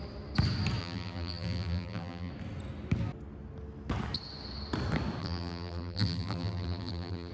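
A basketball bouncing on a hardwood gym floor and hitting the backboard and rim during a rebound and finishing drill: about half a dozen sharp impacts, roughly a second apart.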